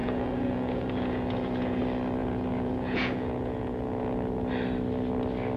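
Steady drone of a light propeller airplane's engine heard from inside the cockpit, an even, unchanging hum.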